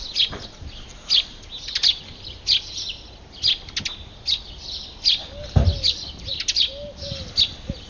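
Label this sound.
chirping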